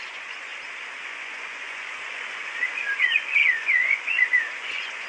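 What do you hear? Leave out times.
Bird ambience: a steady hiss with small birds chirping in three short bouts.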